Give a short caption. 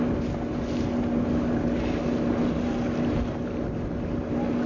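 Tour boat's engine running at a steady pitch under wind buffeting the microphone and water washing past the hull.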